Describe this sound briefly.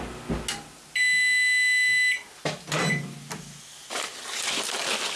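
Nostalgia RMO4AQ retro microwave ending its popcorn cycle.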